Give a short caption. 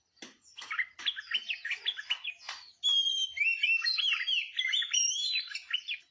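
Small caged songbirds singing.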